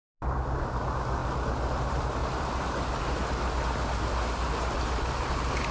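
Silence for under a second, then the steady rush of a fast-flowing creek, with a low rumble underneath.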